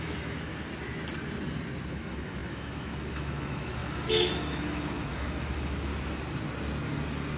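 Steady low rumble of background road traffic, with a short horn-like toot about four seconds in.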